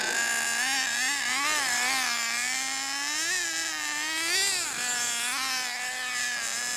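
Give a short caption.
Small nitro engine of a 4tec RC car (Picco .21) running hard as the car is driven, its pitch rising and falling again and again with the throttle.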